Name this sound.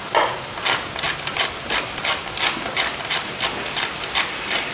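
ratchet wrench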